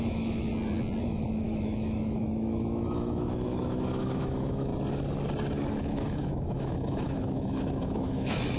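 Motorcycle engine running at a steady road speed, its hum drifting gently up and down in pitch over a dense low rumble.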